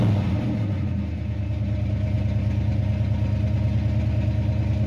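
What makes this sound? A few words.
V8 engine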